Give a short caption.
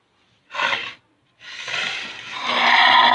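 Ceramic plates and bowls being handled and shifted on a kitchen counter.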